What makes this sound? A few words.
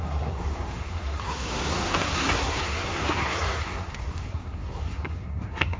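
waves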